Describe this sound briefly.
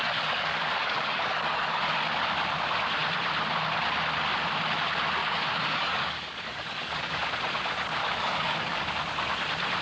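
Fairey Rotodyne compound helicopter hovering with a slung load: a steady roar with a slow, regular low throb underneath.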